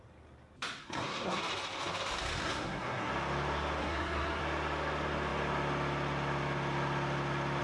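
Pontiac Fiero 2M4's 2.5-litre four-cylinder engine cranking on the starter for about two seconds, then catching and settling into a steady idle: the first start after its emptied fuel tank is refilled.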